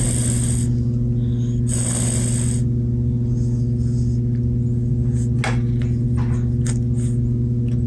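Siamese cat hissing twice, two short hisses about two seconds apart near the start, over a steady low hum. A single sharp click about five seconds in.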